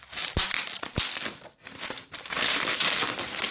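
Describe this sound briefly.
Bubble-wrap packaging crinkling and rustling as it is handled and pulled open, in spells with brief pauses. A few sharp snaps or knocks stand out.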